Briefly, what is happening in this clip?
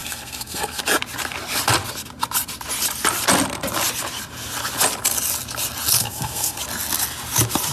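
Small cardboard ammunition boxes being handled and one torn open: rustling and tearing of cardboard, with frequent sharp knocks and clicks as the boxes are moved.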